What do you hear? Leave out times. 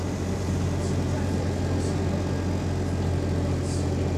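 Alexander Dennis single-decker bus converted to XFE with a hydraulic cooling fan, heard from inside the saloon: its diesel engine runs with a steady low drone while the bus pulls along slowly.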